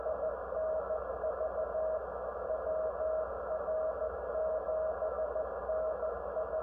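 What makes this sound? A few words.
radio receiver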